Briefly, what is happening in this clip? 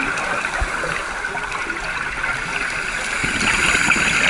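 Scuba diver breathing through a regulator underwater.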